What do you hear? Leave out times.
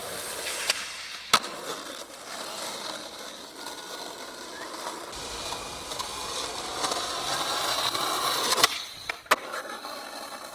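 Skateboard wheels rolling over rough concrete, with several sharp clacks of the board hitting the ground. The rolling noise shifts in loudness and character from clip to clip.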